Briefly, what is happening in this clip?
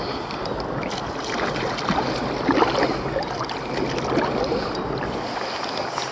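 Small waves lapping and sloshing close to the microphone, with scattered light ticks and clicks.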